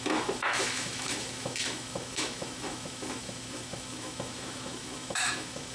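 A handful of short, sharp clicks and taps from a screwdriver driving screws into the side of a metal hi-fi equipment case, over a faint steady hum.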